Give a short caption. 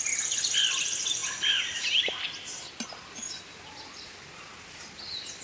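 Wild birds singing and calling.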